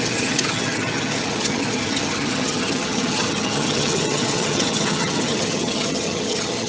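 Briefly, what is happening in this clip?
Arc coffee roaster running: a steady machine hum with a constant tone, under the gritty rattle and scrape of freshly roasted coffee beans being stirred around the cooling tray.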